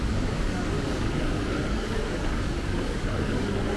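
Steady outdoor street ambience: an even rush of background noise with a low rumble underneath and no distinct voices or events.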